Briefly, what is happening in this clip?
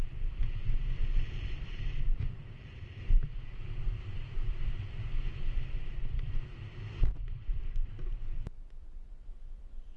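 Mountain bike riding fast down a dirt and leaf-litter trail, heard through a helmet-mounted camera: heavy wind buffeting on the microphone over the rumble and hiss of the tyres.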